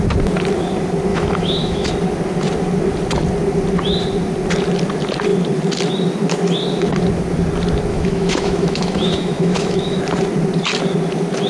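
A hiker's footsteps on a woodland trail, irregular sharp steps about once or twice a second, over a steady low buzzing hum. Short high rising chirps repeat every second or two.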